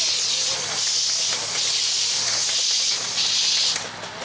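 A 7¼-inch gauge miniature railway train, a diesel-outline locomotive hauling hopper wagons, passing close by with a loud steady hiss over a low engine hum. The hiss drops away about four seconds in as the last wagons go past.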